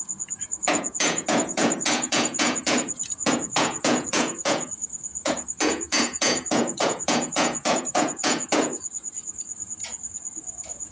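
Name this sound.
ratchet wrench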